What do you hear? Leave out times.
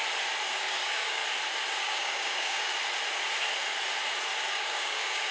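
A steady, even hiss of rushing-air-like noise, with no distinct crunches or knocks standing out from it.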